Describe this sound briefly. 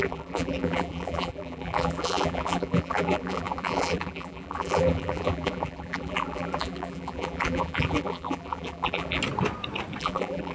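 Close-miked eating sounds: chewing and mouth smacks, with fingers squishing rice against a paper plate, in scattered short clicks.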